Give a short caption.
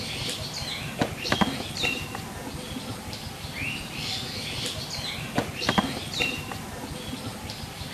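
Birds chirping.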